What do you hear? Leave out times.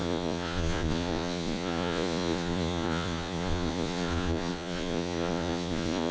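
Fat bike riding along a forest trail: wind buffeting the microphone over the steady rumble of the wide tyres, with scattered knocks and rattles from the bike.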